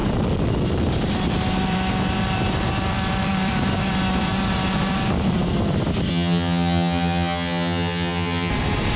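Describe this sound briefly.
A 125cc superkart's TM two-stroke engine at racing speed, its revs climbing steadily and dropping back at each gear change, over and over.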